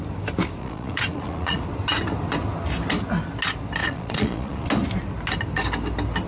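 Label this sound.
car jack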